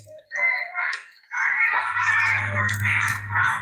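Harsh bird calls: a short call about half a second in, then a longer, uneven run of calls from about one and a half seconds, over a low hum.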